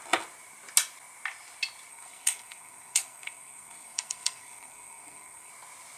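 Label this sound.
clicks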